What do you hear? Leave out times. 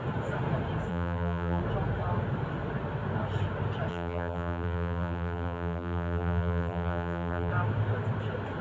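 A Solaris Urbino 8.9 city bus driving, heard from inside the cabin: a steady low running drone that swells and eases a little, over road noise with small scattered rattles and ticks.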